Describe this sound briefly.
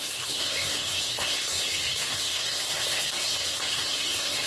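Chicken frying in hot oil in a pan under a mesh splatter screen.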